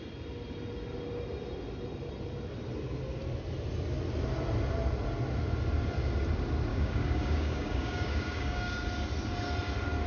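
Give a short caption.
Boeing 777-300ER's two GE90-115B turbofan engines spooling up to takeoff thrust on the takeoff roll. The jet noise builds steadily, with a whine rising in pitch.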